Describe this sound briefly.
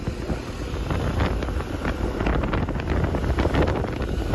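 Wind buffeting a handheld phone microphone.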